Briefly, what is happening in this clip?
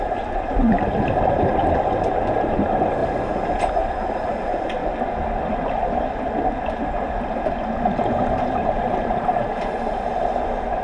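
Muffled underwater noise heard from a camera submerged in a swimming pool: a steady, low rush of water.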